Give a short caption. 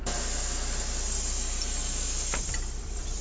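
MAZ-103 city bus heard from inside the cabin.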